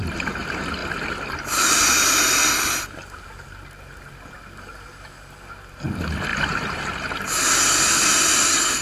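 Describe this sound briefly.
Scuba diver breathing through a regulator underwater.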